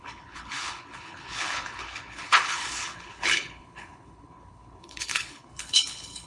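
Bundles of dry spaghetti snapped in half by hand, several separate crackling snaps of breaking strands, the sharpest a little under two and a half seconds in, with pieces dropped into a stainless steel pan.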